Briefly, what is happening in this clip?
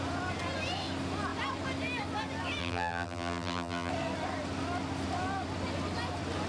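Fairground thrill ride running: a steady low machine hum under many riders screaming and shouting, the cries rising and falling throughout.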